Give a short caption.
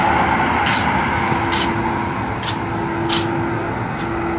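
Road traffic: a motor vehicle passes.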